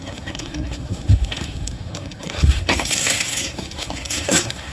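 Wood campfire burned down to glowing coals, crackling with scattered faint pops. A couple of dull knocks and a short rustle come near the middle.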